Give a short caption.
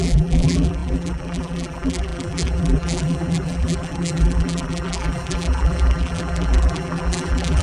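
Heavy rain pouring steadily.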